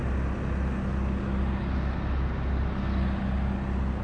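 Volvo A30C articulated dump truck's diesel engine running steadily, heard from inside the cab with a low, even drone.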